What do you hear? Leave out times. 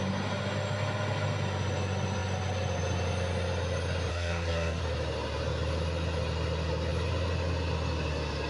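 Caterpillar D6R XL bulldozer's diesel engine running hard as it pushes soil with its blade, with a high whine over the low drone.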